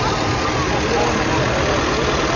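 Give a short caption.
Vintage Ford engine idling steadily, just started.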